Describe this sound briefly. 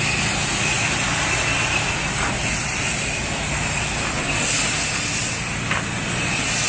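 Low-pressure, high-volume water spray from a hose gun hissing against a stucco wall, over the steady running of an engine-driven pump.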